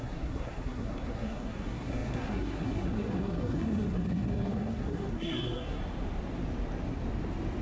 Bishop Lucey Park, Grand Parade, Cork City - Bishop Lucey Park
Peace Park on a wet and humid August afternoon. Pigeons and people drinking cans abound.
Recorded onto a Zoom H5 with an Audio Technica AT2022 on a park bench.
13 August, ~13:00